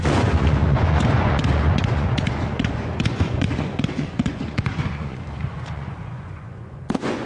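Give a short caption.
Fireworks display: a dense, rapid barrage of bangs over a constant low rumble.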